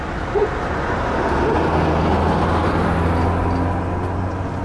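Road traffic: a motor vehicle's engine and tyre noise swelling as it passes, loudest about two seconds in, then fading.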